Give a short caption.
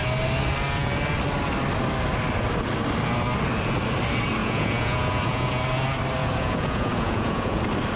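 Racing kart engines at race speed, heard from onboard one kart, with other karts running close ahead. The engine notes rise and fall in pitch as the drivers accelerate out of and lift into the corners.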